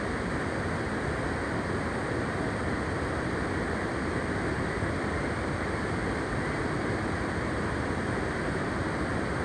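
River rapids: water pouring over a rock ledge and churning into white water, a steady, unbroken rush.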